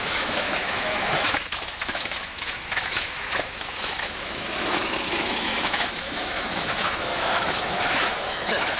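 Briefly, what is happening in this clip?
Skateboard wheels rolling on concrete and boards knocking on stone ledges, heard as a loud, rough hiss with scattered knocks.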